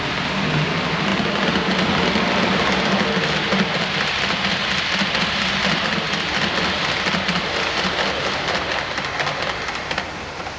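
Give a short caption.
Model passenger train running past close by: a rushing hiss of metal wheels on model track with rapid fine clicking and a low motor hum.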